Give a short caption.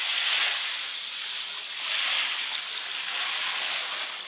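Surf.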